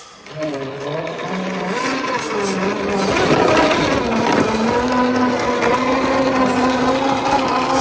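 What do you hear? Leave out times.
RC rock crawler's electric motor and geared drivetrain whining as it climbs rock, the pitch stepping up and down with the throttle.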